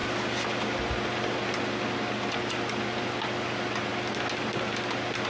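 Light, irregular clicks and taps of hands handling the plastic case of an Actiontec GT701 DSL modem and fitting its power plug, over a low steady hum.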